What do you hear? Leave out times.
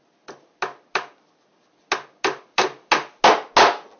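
Hammer driving 1¼-inch nails through a wooden cleat into a beehive bottom board. A few scattered taps come first.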